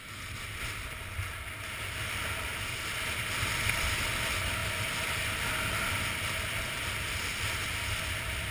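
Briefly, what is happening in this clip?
Skis sliding and carving on groomed snow, with wind rushing over a helmet-mounted action camera's microphone. The rush grows steadily louder as the skier picks up speed.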